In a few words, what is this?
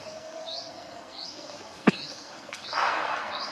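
chirping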